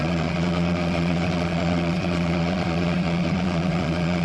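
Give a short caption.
Cessna 172SP's Lycoming IO-360 four-cylinder engine and propeller droning steadily in flight, heard inside the cockpit.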